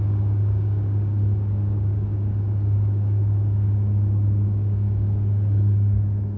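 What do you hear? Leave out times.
Turboprop airliner's engines and propellers running at high power during the takeoff roll, heard from inside the cabin.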